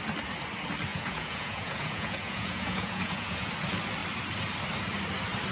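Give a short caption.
OO gauge model trains running on the track.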